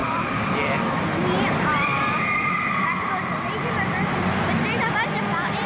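Loud din of a crowd in an indoor waterpark: many voices at once with children's shrill shouts. One long high cry is held for about a second, starting about one and a half seconds in.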